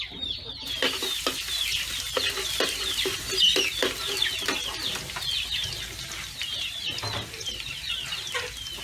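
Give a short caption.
Chickens clucking and cheeping with many short high calls, over a steel wok being worked with a metal spatula.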